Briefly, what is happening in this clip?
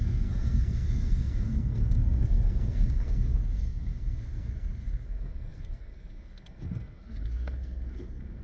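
Steady rumble of a pickup truck driving a dirt road, heard from inside the cab: tyres on the packed dirt and the engine running.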